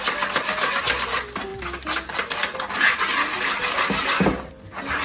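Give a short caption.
A small wire whisk beating eggs and sugar in a mixing bowl, its wires clicking rapidly and steadily against the bowl.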